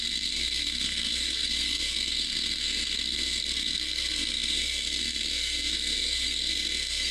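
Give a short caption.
Quantum ProDrive LPS 105S hard drive running with its lid off: the platters spin with a steady whine and hum, and the head actuator seeks back and forth in a rapid, even rhythm driven by the HDMotion test pattern.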